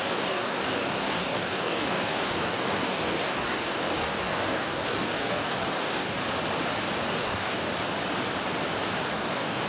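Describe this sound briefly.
Whitewater of a mountain river cascading over boulders and small falls: a loud, steady rush.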